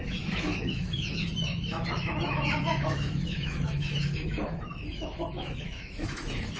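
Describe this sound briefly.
Domestic pigeons in a coop calling and moving about.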